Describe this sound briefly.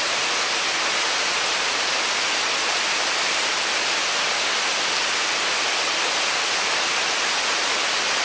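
Heavy rain falling steadily on the leaves of mango and papaya trees, an even hiss with no thunder or single drops standing out.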